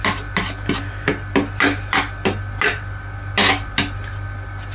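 Metal fork scraping and tapping in a plastic ready-meal tray, making a string of irregular sharp clicks, about two or three a second.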